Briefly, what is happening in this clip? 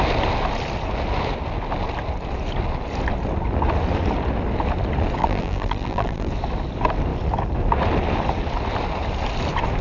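Wind buffeting the microphone over choppy sea water slapping and lapping at a kayak's hull: a steady, loud rush with no break.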